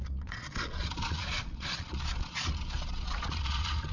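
Polycarbonate filament rods rubbing and scraping against a 3D-printed plastic fuselage section as they are threaded through it, in irregular strokes.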